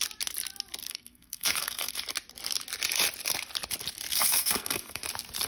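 Foil trading-card pack wrapper crinkling and tearing as it is opened by hand: an irregular run of crackling with a short lull about a second in.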